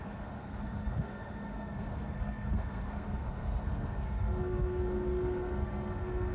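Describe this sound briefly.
Heritage diesel locomotive running with a steady drone.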